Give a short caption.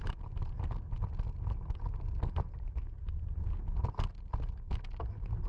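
Mountain bike ridden over dirt singletrack, heard from a bike-mounted or rider-worn camera: a constant heavy rumble of wind on the microphone, with dense irregular rattling and clicking from the bike and tyres over the rough trail.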